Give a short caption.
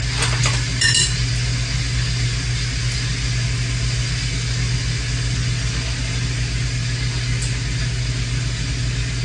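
Steady low hum of a kitchen range hood fan.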